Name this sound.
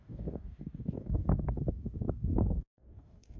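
wind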